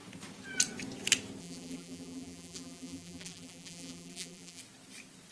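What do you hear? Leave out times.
Small screwdriver working the terminal screw of a push-button switch to clamp a wire: scattered light clicks and scrapes of metal on the screw and plastic housing.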